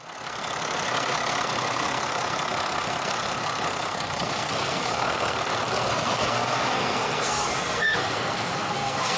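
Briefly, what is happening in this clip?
Lamborghini tractor's diesel engine running steadily under load while it pulls a three-furrow plough, with a few sharp knocks along the way.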